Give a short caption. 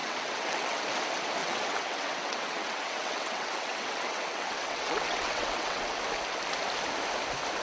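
Shallow river rushing steadily over stones.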